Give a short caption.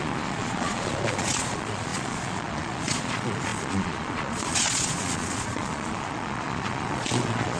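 Tennis balls struck by rackets and bouncing on a hard court during a rally.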